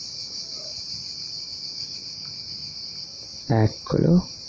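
Steady high-pitched chorus of insects. A brief spoken sound cuts in once, a little before the end.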